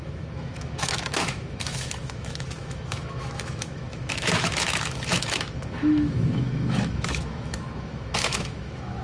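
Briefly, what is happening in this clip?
Clinks and knocks of kitchenware.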